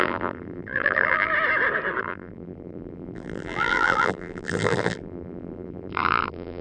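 Horses whinnying: two long whinnies with a shaky, wavering pitch, a shorter third one about three and a half seconds in, then a few brief calls near the end.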